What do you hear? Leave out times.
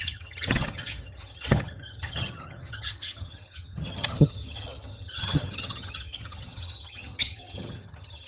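Fischer's lovebirds chattering.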